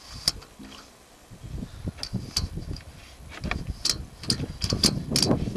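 Sewer inspection camera's push cable being worked back and forth in a clogged drain line: irregular clicks and knocks over a low rumbling, rushing noise that builds about one and a half seconds in.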